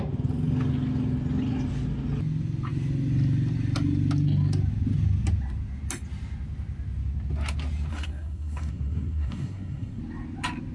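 Low engine rumble of a passing motor vehicle, swelling to its loudest about four or four and a half seconds in and then easing off. Scattered sharp clicks and knocks come from an Ethernet cable's plug being handled and pushed into a TV's LAN port, the strongest a little past halfway.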